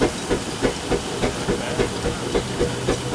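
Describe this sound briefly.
1906 steam engine running under belt load, driving a threshing machine.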